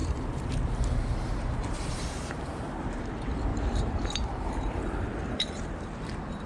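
Fast-flowing river rapids rushing steadily, with a few light clicks of rusty chain and wire being handled, about three and a half and five and a half seconds in.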